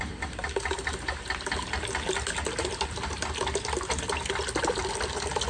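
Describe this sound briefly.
Liquid pouring and splashing into a container, with many small splashes and clicks throughout.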